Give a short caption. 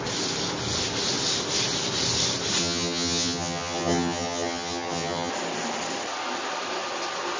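Steel machete blade being hand-sanded with sandpaper, wet with sprayed lubricant.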